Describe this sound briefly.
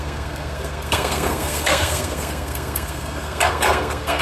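Burning charcoal dumped from a metal chimney starter into the smoker's charcoal basket: several bursts of coals clattering and scraping against steel.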